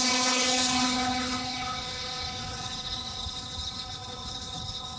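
The electric motor and propeller of a small homemade RC airplane run at high throttle during a hand launch. The steady whine rises slightly in pitch at the throw, then fades over about three seconds as the plane flies away.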